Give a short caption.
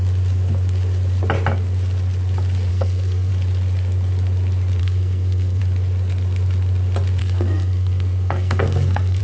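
Noodles and vegetables stirred and tossed with metal tongs in a frying pan over the heat, with a faint sizzle and a few clacks and scrapes of the tongs against the pan, over a steady low hum.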